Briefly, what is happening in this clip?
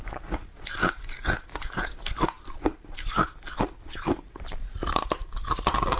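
Hard ice being bitten and chewed, a continuous run of crisp crunches and cracks close to a clip-on microphone.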